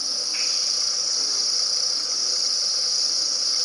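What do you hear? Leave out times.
Steady, high-pitched drone of a forest insect chorus, crickets or cicadas.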